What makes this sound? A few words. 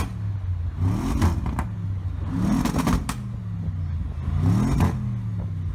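car exhaust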